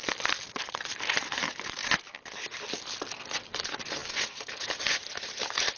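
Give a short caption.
A kraft shipping envelope being opened by hand: the packaging crinkles and tears in a continuous run of irregular crackles as it is handled and the contents are pulled out.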